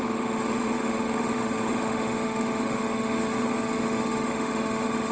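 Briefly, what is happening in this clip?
A film projector running with a steady, unchanging mechanical hum.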